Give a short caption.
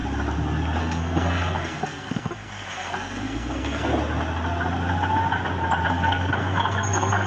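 Caterpillar D6R XL crawler dozer's diesel engine working under load with its tracks clattering, the engine pitch rising and falling a few times as it pushes through brush.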